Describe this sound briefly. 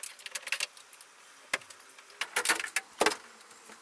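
Quick, irregular clicks and light rattles from hands working the side panels and their fasteners loose from a van's bare sheet-metal wall.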